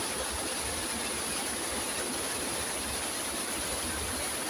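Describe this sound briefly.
Muddy monsoon floodwater rushing over a low stepped weir and churning through the rocks below.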